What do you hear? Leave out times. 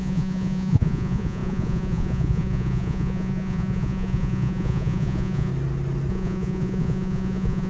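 Factory Five GTM's Corvette Z06 V8 engine, heard from inside the cabin while driving.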